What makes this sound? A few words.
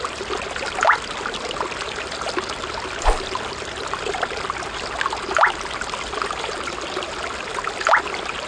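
water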